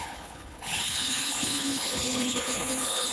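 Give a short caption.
Concrete-pouring machinery on a slab pour.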